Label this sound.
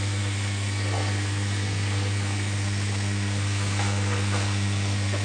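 hum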